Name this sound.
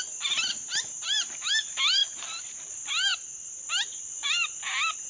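bird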